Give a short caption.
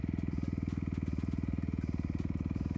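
2019 Kawasaki KX250 single-cylinder four-stroke dirt bike engine running at a fairly steady pitch.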